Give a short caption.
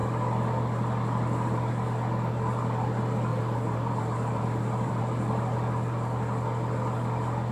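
Steady low hum of a ventilation fan running.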